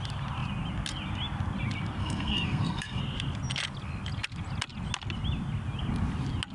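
Metallic clicks and clacks of a Browning 1919A6 belt-fed machine gun being loaded: a belt of .30-06 cartridges is set in the feed tray and the top cover is closed on it, about eight sharp clicks at uneven intervals. Birds chirp in the background.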